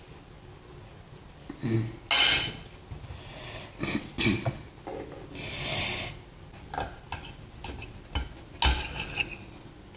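Knife and fork clinking and knocking against a ceramic plate as crispbread topped with salami is cut, in scattered separate strokes. The loudest is a sharp clink about two seconds in.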